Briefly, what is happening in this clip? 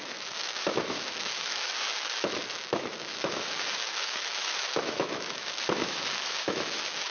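Fireworks display: a steady stream of aerial bursts over a dense hiss.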